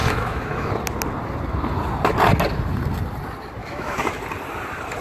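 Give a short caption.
Skateboard wheels rolling on a concrete bowl as the rider carves its walls.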